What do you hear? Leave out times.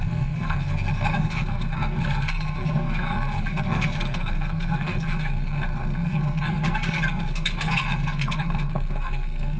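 Hot hatch race car's engine running at low revs, heard from inside its stripped, caged cabin as it drives slowly.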